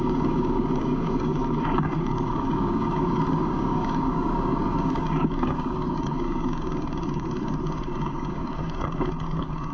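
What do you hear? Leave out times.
Harley-Davidson V-twin motorcycle engine running steadily while riding, with wind noise on the fairing-mounted microphone.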